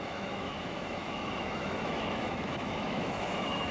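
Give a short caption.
Container freight train wagons rolling past on the rails, a steady loud rumble with thin steady wheel squeal from the curve.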